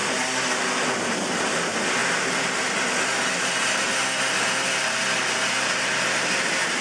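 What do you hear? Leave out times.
Handheld power tool cutting the truck's sheet-metal wall, running steadily with a motor hum under a loud metal-cutting hiss.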